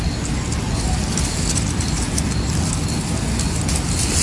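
Tomato plant foliage rustling with scattered light crackles as cherry tomatoes are picked by hand, over a steady low rumble on the microphone.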